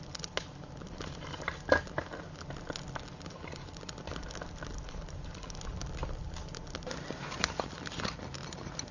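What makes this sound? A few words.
campfire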